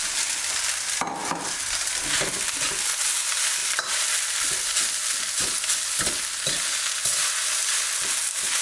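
Fried rice with char siu pork sizzling in a hot steel wok over a gas burner, a steady hiss, while a metal ladle stirs and turns it, scraping and knocking against the wok about once a second.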